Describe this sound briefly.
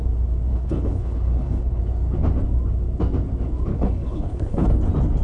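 Running noise inside the cabin of a JR West 287 series limited express electric train: a steady low rumble with irregular clicks of the wheels over rail joints.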